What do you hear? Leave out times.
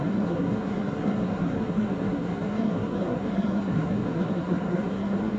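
Steady drone inside a car's cabin with the engine idling, the car almost at a standstill in traffic.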